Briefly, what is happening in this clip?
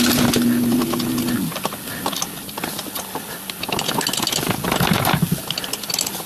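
Light metallic clicks, clinks and knocks of steel brake parts being handled and fitted on a small riding-car frame.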